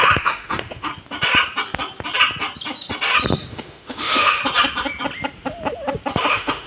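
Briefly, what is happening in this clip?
Chickens clucking repeatedly and irregularly, mixed with frequent short crackles.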